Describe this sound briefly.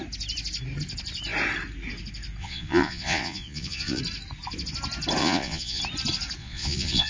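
A young water buffalo grinding its head and horns into dry soil.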